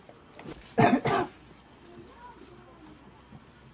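A man's short cough, two quick bursts close together about a second in; the rest is faint room sound.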